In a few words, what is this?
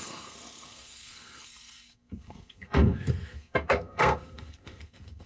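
shaving gear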